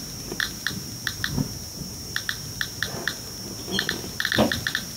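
GMC-320 Plus Geiger–Müller counter clicking faintly at random, one short tick per detected count, with the americium-241 source from an ionizing smoke detector held next to it. The ticks come more often in the last couple of seconds as the count rate rises above background.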